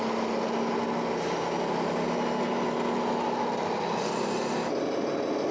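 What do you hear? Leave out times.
Engine sounds from radio-controlled model trucks, a steady simulated truck engine running from their sound units.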